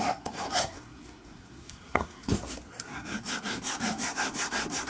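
Small hand file scraping back and forth on a steel brake caliper bracket, taking the rust off the pad contact areas so the pads can slide freely. The quick strokes pause for a moment about a second in, with a couple of knocks, and then resume at about five a second.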